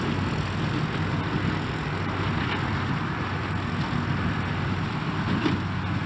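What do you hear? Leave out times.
Straight-piped New Holland tractor engine running steadily under load while pulling a Massey Ferguson 187 square baler.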